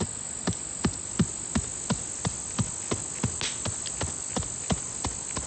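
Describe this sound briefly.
Steady high-pitched insect drone.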